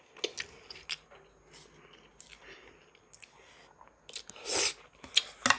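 Close-up eating sounds of a woman chewing instant noodles and pickled ginger: scattered wet mouth clicks, with one longer, louder mouth noise about five seconds in.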